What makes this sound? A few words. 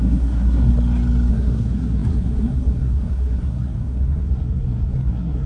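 car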